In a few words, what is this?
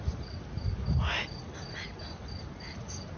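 cricket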